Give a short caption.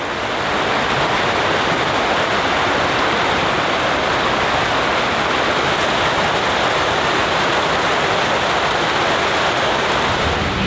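Shallow mountain stream rushing over rocks.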